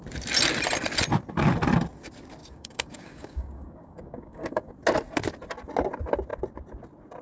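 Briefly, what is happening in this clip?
Plastic drive-cover shroud of a Bowflex VeloCore exercise bike being handled and pressed back into place. It gives scattered clicks, knocks and small clinks.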